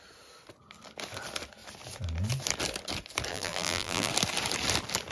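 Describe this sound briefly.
Thin white wrapping crinkling and rustling as a camcorder is unwrapped by hand.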